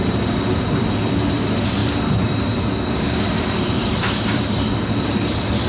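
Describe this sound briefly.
Shrink-wrap bundler and its heat tunnel running.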